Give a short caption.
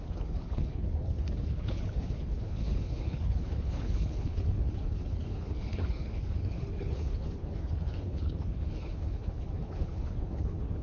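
Steady low rumble of outdoor background noise on a GoPro's microphone, with a few faint clicks.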